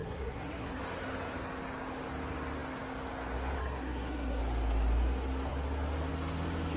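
Jeep engine working under load as it crawls over slickrock: a steady low drone that swells about halfway through, then eases back. The sound cuts in after a momentary gap at the very start.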